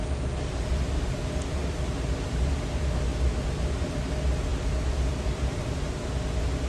Ben Champion 001 EmptyDormRoom
Empty Dorm Room
Empty, Room